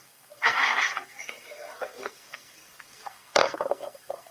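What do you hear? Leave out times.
Rustling of leafy seedlings being pulled apart and handled, with a few sharp clicks and knocks now and then from the plants and plastic net pots on the wooden table.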